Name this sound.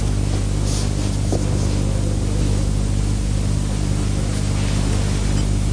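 paintbrush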